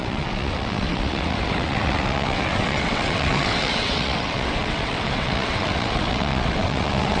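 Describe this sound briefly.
Road traffic on a city street: a steady hum of passing cars.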